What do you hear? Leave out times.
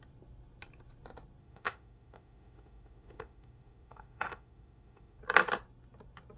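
Cat pawing at a plastic food puzzle: scattered light clicks and taps of its clear plastic domes being pushed and rocked.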